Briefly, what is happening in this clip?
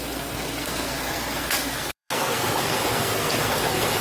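Small mountain stream spilling over rocks in a little waterfall.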